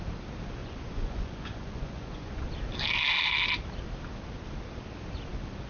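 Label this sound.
goat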